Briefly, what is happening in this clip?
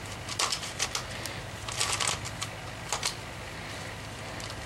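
Plastic pieces of a gigaminx clicking and clacking as its layers are turned, in scattered irregular clicks. The puzzle is stiff and catches on single-layer turns, not yet tension-adjusted or lubricated.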